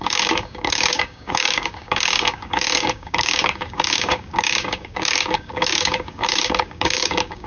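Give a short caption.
Ratchet clicking as the tension adjuster of an ENDO EWF-9 spring balancer is turned with a socket ratchet wrench.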